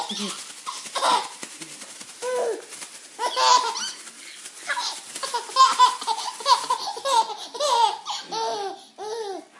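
Six-month-old baby laughing in repeated bursts, while a plastic shopping bag rustles and crinkles as it is waved in front of him.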